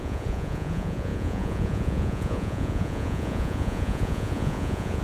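Fast floodwater rushing past: a loud, steady wash of water noise with no breaks.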